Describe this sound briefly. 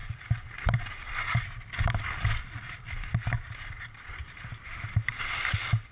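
Skis scraping and hissing over chopped-up, packed snow as the skier turns down a narrow trail, with frequent sharp knocks from the bumps and pole plants.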